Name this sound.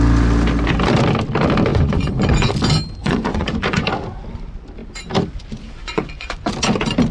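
outboard motor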